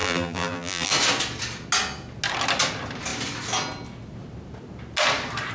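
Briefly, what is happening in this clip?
Plastic dryer control panel being set onto the top of the cabinet and its wire harnesses fed through: scattered scrapes, rustles and clicks of plastic and wires.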